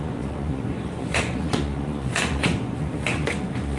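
Tarot cards being handled and shuffled: a run of about seven sharp, irregular snaps and slaps, starting about a second in, over a low steady hum.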